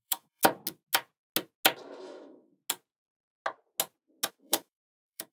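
Small magnetic balls clicking as blocks of them snap onto a structure built of magnet spheres: about a dozen sharp clicks at uneven intervals, with a short rattle after a loud click about one and a half seconds in.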